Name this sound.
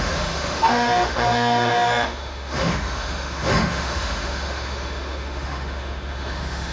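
truck engine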